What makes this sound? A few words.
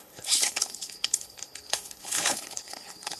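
cricket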